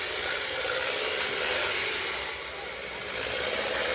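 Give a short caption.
Engine of a 4x4 rock-crawler prototype running hard under load as it climbs over rocks, rising and falling in revs several times, with a steady hiss throughout.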